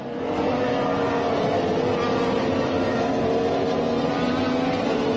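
Formula One car's turbocharged V6 engine heard from the onboard camera at racing speed, a fairly steady high engine note that swells in during the first second.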